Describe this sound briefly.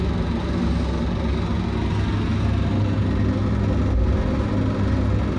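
Steady low rumble of background room noise.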